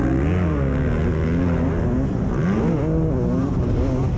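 Motocross bike engine heard close-up from a helmet camera, revving up and down with the throttle: its pitch rises and falls repeatedly through the corner.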